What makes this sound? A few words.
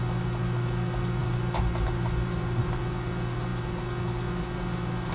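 mouse click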